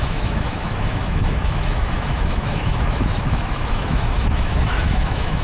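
Ballpoint pen scratching on paper as a short heading is written and underlined, over a steady low background rumble, with a brief rustle near the end.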